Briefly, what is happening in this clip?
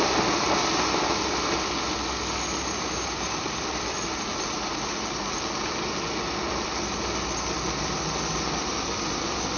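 Black Cat Bellagio firework fountain burning: a loud, steady hiss of a spark jet.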